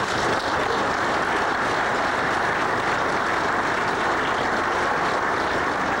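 Audience applauding, starting abruptly and holding steady for about eight seconds.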